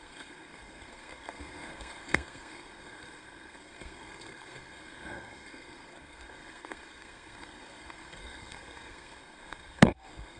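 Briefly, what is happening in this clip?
Whitewater rushing and splashing around a kayak running a rapid, with paddle strokes in the water. A few sharp knocks stand out.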